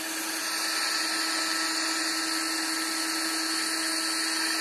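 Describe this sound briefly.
Router mounted in a router table running steadily with a constant tone, milling finger-joint slots into a wooden board.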